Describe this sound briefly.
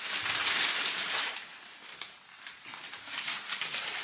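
Gift-wrapping paper rustling and crinkling as it is handled, in two long stretches.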